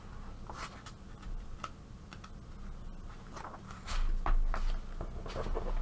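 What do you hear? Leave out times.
Paper pages of a softcover coloring book being turned and handled: scattered short rustles and soft clicks of paper and fingers.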